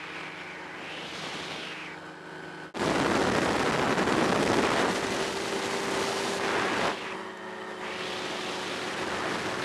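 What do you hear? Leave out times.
Powered parachute's engine and propeller droning steadily in flight.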